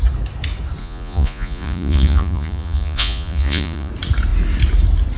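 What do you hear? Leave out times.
Baby monkey chewing and biting fruit: irregular wet clicks and crunches over a low rumble.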